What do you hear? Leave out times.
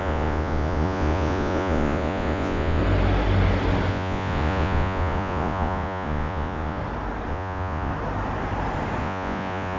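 Road traffic passing on a town street: a steady rush of cars and tyres.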